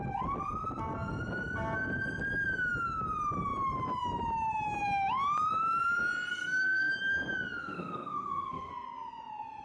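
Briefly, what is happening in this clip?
Ambulance siren on wail.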